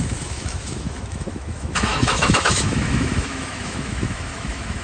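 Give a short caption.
Groceries being loaded from a shopping cart into a car's back seat: plastic shopping bags rustling and crackling in bursts, with a few knocks of items set down, over a steady low rumble.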